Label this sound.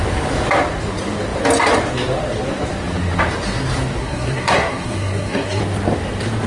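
acrylic parts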